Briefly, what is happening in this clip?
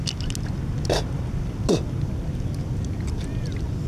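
A person chewing and handling raw seafood.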